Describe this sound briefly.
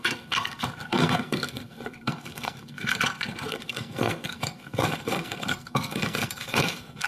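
Plastic bag crinkling while chocolate Oreo wafers inside it are crushed with the base of stainless steel measuring cups.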